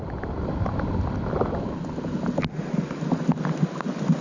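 Fast-flowing river rushing over rapids, with scattered ticks of rain dripping throughout and one sharper tick a little past halfway.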